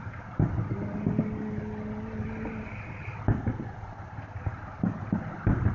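Fireworks going off at a distance: a string of about eight sharp bangs, the loudest about three and a half and five and a half seconds in. A steady low drone runs from about one to three seconds in, over a constant background rumble.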